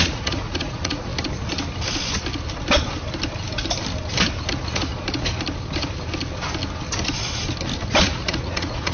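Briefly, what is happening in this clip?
Milwaukee Machine Works sideshaft hit-and-miss engine running, its valve gear clattering steadily.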